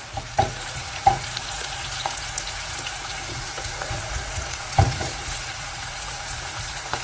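Sliced onions sizzling and crackling steadily in hot oil in a pot. The wooden spoon stirring them knocks against the pot a few times.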